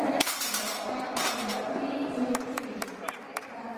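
A taekwon-do power-breaking strike on a board held in a breaking stand: one sharp crack about half a second in, then a short burst of noise and several lighter clicks over the next few seconds.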